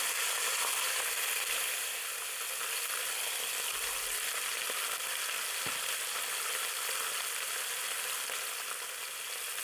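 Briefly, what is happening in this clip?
Bone-in lamb pieces sizzling steadily as they sear in a little oil in a stainless stockpot. There are a few sharp clicks as metal tongs turn the meat against the pot.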